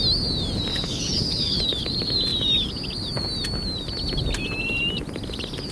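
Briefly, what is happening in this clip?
Snowy owl chicks giving high-pitched, wavering begging calls that overlap and run on, starting with a quick run of rapidly repeated notes.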